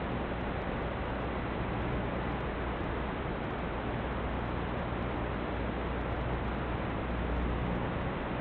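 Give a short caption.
Steady loud hiss of static from the FPV video receiver's audio channel, recorded straight from the goggles, with a faint steady thin tone running through it.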